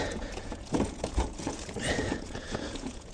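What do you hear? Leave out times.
Plastic wrapping crinkling and foam packing rustling as items are handled and pulled out of a packed case, with irregular sharp clicks and knocks.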